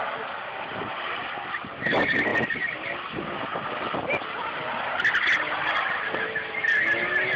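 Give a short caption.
Car drifting.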